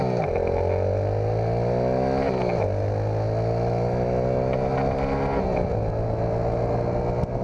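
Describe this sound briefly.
Dirt bike engine running under way, its pitch stepping up and down with throttle and gear changes.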